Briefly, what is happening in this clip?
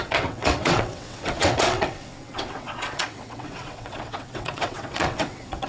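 Irregular clicks, clacks and knocks of the sheet-metal drive cage, optical drive and cable connectors being handled and fitted back into a Dell OptiPlex 7010 small-form-factor PC case.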